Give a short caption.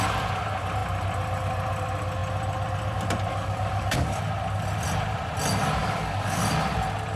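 Saab 95's Ford-built V4 engine starting at once and idling steadily.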